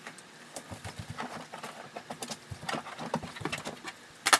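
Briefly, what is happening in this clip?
Household tidying noises: objects being picked up, moved about and set down, with rustles and a string of light knocks and clatters.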